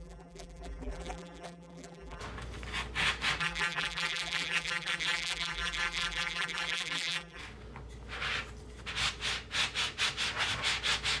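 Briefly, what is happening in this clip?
Wooden handle end being sanded against a sanding sponge to round it off: fast, even rubbing strokes in two long spells with a short pause between.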